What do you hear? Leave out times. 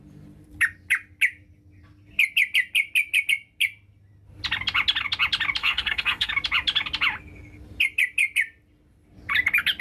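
Caged yellow-vented bulbul calling loudly.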